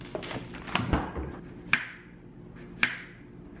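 A kitchen knife cutting through a cucumber onto a cutting board: about five sharp knocks at uneven intervals, the loudest about two and three seconds in.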